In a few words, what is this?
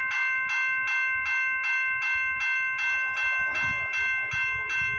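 crossing bell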